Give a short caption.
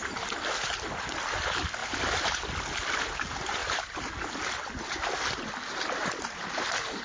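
Steady splashing of feet and a dog's paws wading through shallow floodwater over a road, with a steady rush of moving water behind it.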